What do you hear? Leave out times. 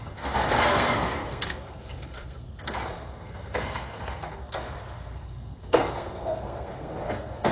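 Metal-framed wire chicken coop panels scraping and clanking against a steel utility trailer as they are slid on and stacked. There are about ten separate bursts of scraping and knocking, each starting sharply and fading.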